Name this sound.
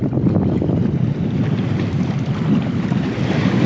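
wind and waves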